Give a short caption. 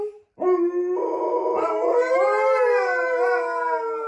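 Two Alaskan Malamutes howling together, their long wavering howls overlapping. There are three bouts.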